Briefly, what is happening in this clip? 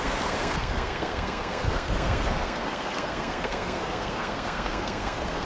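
Steady rush of a shallow creek's flowing water running over rocks.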